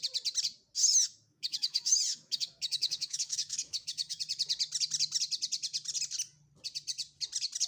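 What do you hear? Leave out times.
Sunbird (sogok ontong) calling to challenge a rival.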